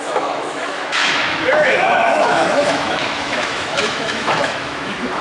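Crowd in an indoor hockey arena cheering and shouting after a goal. It swells about half a second in, with a few sharp knocks mixed in.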